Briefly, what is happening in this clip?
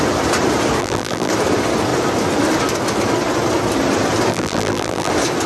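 Heavy rain falling steadily, a dense hiss with many sharp ticks of drops striking close by.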